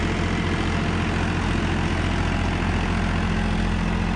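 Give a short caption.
Powertrac Euro 50 tractor's 50 hp diesel engine running steadily at about 1800 rpm in low first gear, driving an 8-foot rotavator through the soil. The engine holds an even note and runs light, not strained by the rotavator.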